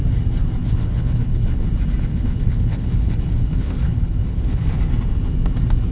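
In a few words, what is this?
drawing on paper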